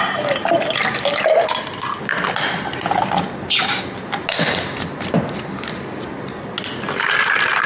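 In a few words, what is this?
water bottle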